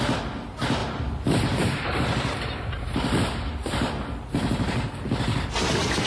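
Assault rifle gunfire: sharp shots at irregular intervals, at times two or three a second, over a constant noisy background.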